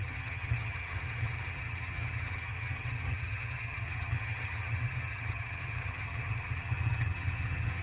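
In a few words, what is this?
race car engine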